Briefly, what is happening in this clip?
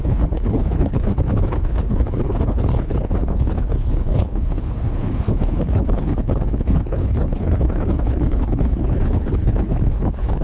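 Wind rushing over the microphone, mixed with the steady running of a Honda Gold Wing GL1500's flat-six engine and tyre noise at highway cruising speed.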